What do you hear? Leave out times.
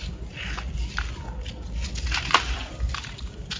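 Hands crushing and crumbling dry sand-and-cement balls: gritty crunching with many sharp crackles as the lumps break, and loose grit pouring back into the bucket.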